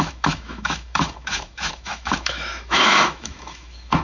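A small brush scrubbing the plastic housing of a chainsaw in short quick strokes, about two or three a second, with one longer, louder swish about three seconds in. Two or three sharp clacks come near the end.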